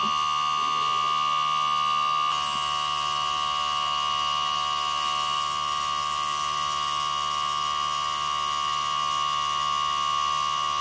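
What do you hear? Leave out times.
O.S. FS-20 four-stroke glow model engine running steadily at constant speed, a high-pitched buzzing drone with a strong steady tone.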